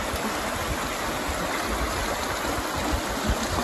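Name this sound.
stream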